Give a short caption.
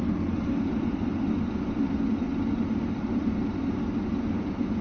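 Komatsu PC200 amphibious excavator's diesel engine idling.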